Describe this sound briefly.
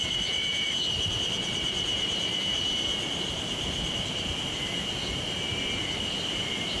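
Cicadas singing in chorus.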